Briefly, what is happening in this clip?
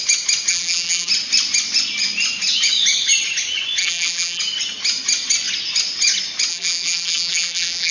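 Woodpecker nestlings begging from the nest hole.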